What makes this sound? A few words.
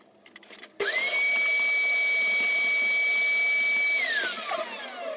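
power tool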